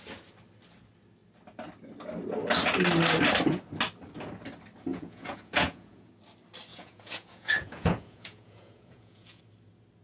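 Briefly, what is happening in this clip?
Off-camera kitchen handling noises.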